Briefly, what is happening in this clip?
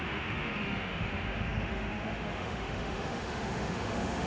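Jet engines of an Airbus A320-family airliner landing and rolling out along the runway: a steady rushing sound that swells to its loudest.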